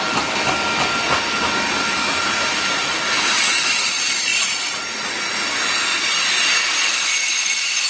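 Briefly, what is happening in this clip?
Freight train of coal hopper cars rolling past at close range: steady rumble and clatter of wheels on the rails with high-pitched wheel squeal.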